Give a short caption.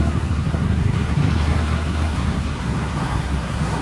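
A motor vehicle's engine running nearby, its low hum shifting in pitch in steps.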